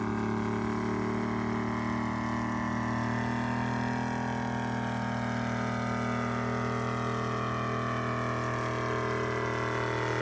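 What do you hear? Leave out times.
Vintage farm tractor engine running under load as it pulls a weight-transfer sled, at a steady low pitch.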